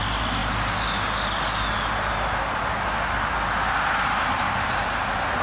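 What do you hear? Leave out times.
Songbirds calling at dawn.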